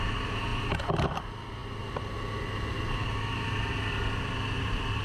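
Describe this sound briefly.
A small engine running steadily at a constant pitch, with water from a fire hose spraying over it.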